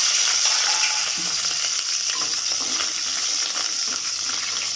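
Almonds and whole dried red chillies sizzling steadily in hot oil in a kadai, stirred with a spatula.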